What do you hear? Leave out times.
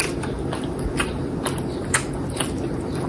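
A person chewing mouthfuls of sunny-side-up fried egg.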